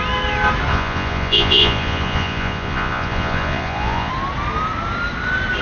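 Emergency-vehicle siren wailing slowly, rising in pitch and then falling near the end, over a steady rumble of road traffic. Two short horn blasts sound about one and a half seconds in.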